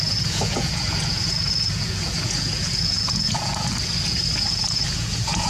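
Outdoor ambience: a steady low rumble under a high, thin whistling note that repeats about every second and a half, each note lasting about a second. Near the end a lower steady note joins in.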